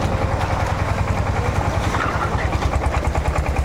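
An engine idling with a fast, even low chugging.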